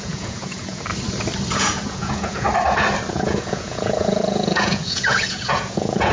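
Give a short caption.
A Pomeranian growling in several long bursts while guarding its food from a larger dog.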